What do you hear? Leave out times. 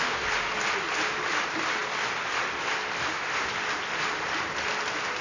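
Audience applause: many hands clapping at a steady level.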